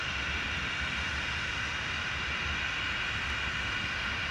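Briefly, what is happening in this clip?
Norfolk Southern GE diesel locomotives approaching slowly.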